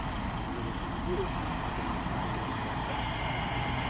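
Truck-mounted crane's engine running steadily while it holds a boat on its hook, with a constant low rumble.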